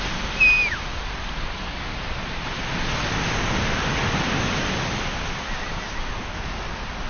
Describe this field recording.
ambience of the beach in winter